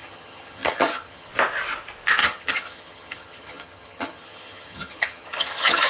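A kitchen knife cutting cooked beetroot on a plastic cutting board: a few separate sharp knocks as the blade meets the board. Near the end, the plastic beetroot packet crinkles as it is handled.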